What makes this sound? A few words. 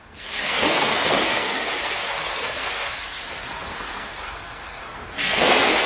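ocean waves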